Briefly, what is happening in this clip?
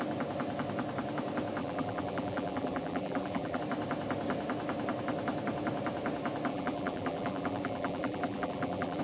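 Reptile misting system's pump running with a steady buzzing hum and a fast even pulse.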